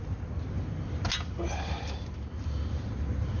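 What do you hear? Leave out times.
Oil filter wrench on a car's spin-on oil filter as it is fitted and turned to break the filter loose, the filter not very tight.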